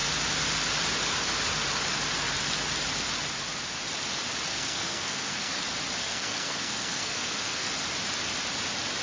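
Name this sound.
rain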